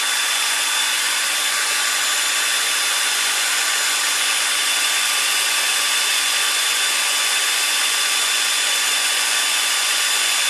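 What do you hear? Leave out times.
Makita 9401 belt sander running steadily with a high whine over an even abrasive hiss, a chisel held against its 120-grit silicon carbide belt to grind the bevel.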